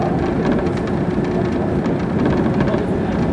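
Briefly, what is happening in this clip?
Steady running noise of a train, heard from inside the passenger car as it travels along the line, with a faint steady hum.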